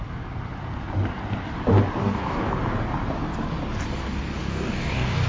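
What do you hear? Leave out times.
A car passing on the street.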